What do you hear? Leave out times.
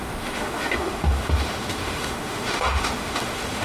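Firewood being split on a wooden chopping block with a hand-held splitting tool.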